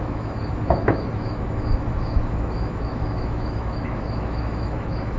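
An insect chirping steadily outdoors in short, even, high-pitched pulses, about three a second, over a low background hum. A brief louder noise comes about a second in.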